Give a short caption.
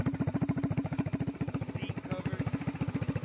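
Modified Predator 212cc single-cylinder engine on a mini bike running steadily at idle, with a rapid, even beat.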